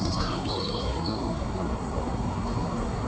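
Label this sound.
bird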